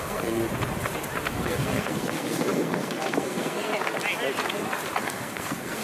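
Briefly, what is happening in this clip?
Several spectators' voices calling out and cheering on runners during a track race, with scattered short clicks.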